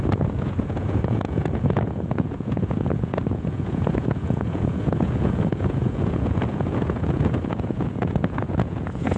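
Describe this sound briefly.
Wind rushing over the microphone of a moving motorbike, a loud steady rumble with the bike's engine and road noise underneath.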